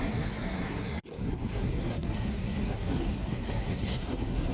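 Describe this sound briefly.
Moving train heard from an open coach doorway, wheels running on the rails.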